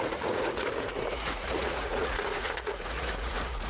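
Ice cubes poured from a plastic bag into an aluminium foil pan, a steady dense clatter of many small clicks as the cubes rattle in. It starts abruptly and runs without a break.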